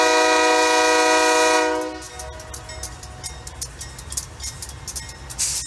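Nathan Airchime K3LA three-chime air horn of a Union Pacific GE C44-9W diesel locomotive sounding one long blast, a loud chord of several tones that cuts off about two seconds in. A steady low rumble runs underneath.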